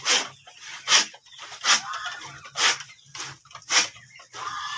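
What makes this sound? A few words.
chicken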